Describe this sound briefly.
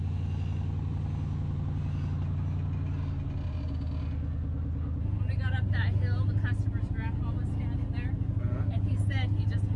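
Heavy off-road wrecker truck's engine heard from inside the cab, running hard and steady as it climbs out.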